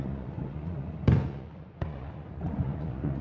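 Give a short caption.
Aerial fireworks shells bursting.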